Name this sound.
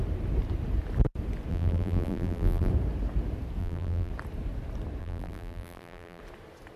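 wind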